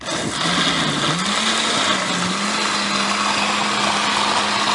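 Countertop blender switching on a moment in and running steadily, puréeing soaked guajillo chiles with their cooking water into a sauce. Its motor hum climbs in pitch over the first couple of seconds as it comes up to speed, then holds steady.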